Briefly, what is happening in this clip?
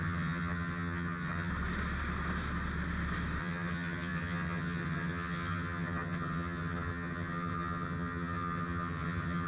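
Fire hose nozzle spraying water onto a car fire: a steady rushing hiss of water striking the car, with a low steady drone underneath.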